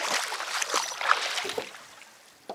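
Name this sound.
boat splashing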